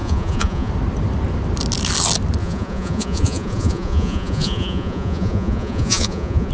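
Close handling noise from hands fitting the battery onto a GEPRC CineLog35 FPV drone: scattered plastic clicks, a short scraping rustle about one and a half seconds in and another sharp crackle near the end, over a steady low rumble.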